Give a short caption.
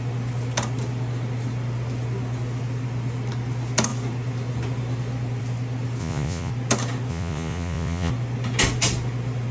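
Slot-style game machine playing out automatic bonus spins.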